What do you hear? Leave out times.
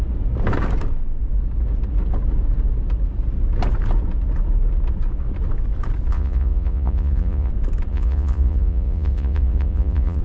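Jeep Wrangler JKU driving fast over a bumpy back road: a steady low rumble of engine and tyres.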